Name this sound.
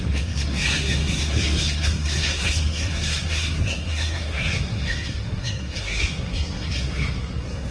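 bird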